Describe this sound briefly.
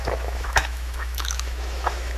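Close-miked chewing of a mouthful of spicy instant noodles: irregular wet mouth smacks and bites.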